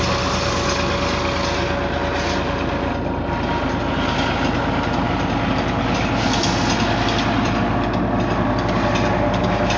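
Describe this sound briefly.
Massey Ferguson 240 tractor's three-cylinder diesel engine running steadily, driving a tubewell pump by a flat belt from its rear pulley.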